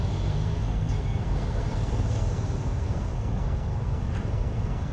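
Steady low rumble of road traffic, with a van driving past close by near the start.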